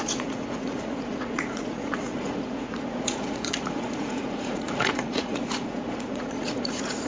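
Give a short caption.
Close-up eating sounds of a person eating spicy instant noodles: chewing and slurping with a dozen or so short, sharp crunchy bites scattered through, over a steady low hum.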